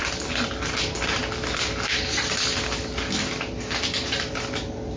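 Plastic snack wrapper crinkling and rustling as it is handled and opened, with scattered small clicks and one sharp click about one and a half seconds in.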